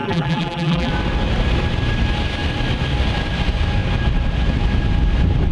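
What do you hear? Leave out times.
Wind buffeting the microphone with rushing road noise from a camera moving along a street with a group of bicycles.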